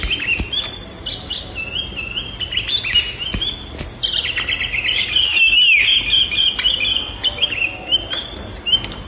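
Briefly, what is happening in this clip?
Caged bulbul singing repeated short, chirpy whistled phrases.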